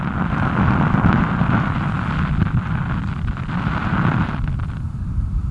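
Wind buffeting the microphone of a helmet-mounted action camera on a moving bicycle: a continuous rumble, with a rushing noise over it that fades out about four seconds in.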